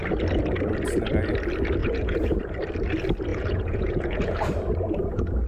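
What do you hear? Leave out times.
Underwater sound through a camera housing during a dive: a steady low rumble with muffled churning and bubbling of water.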